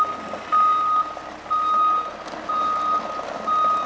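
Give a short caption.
Caterpillar M315D wheeled excavator's diesel engine running.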